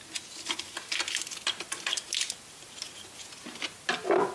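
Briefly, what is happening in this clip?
Scattered clicks, taps and light clatter of hand tools and metal engine parts as the lower intake plenum is unbolted and worked loose.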